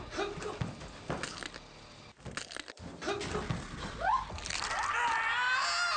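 Short, broken frightened cries and breaths, then a rising cry about four seconds in that turns into a long, loud, wavering scream.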